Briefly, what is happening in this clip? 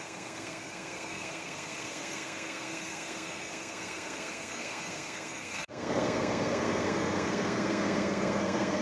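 A CNC gantry cutting machine cutting steel plate, heard as a steady hiss of cutting and shop-floor machine noise.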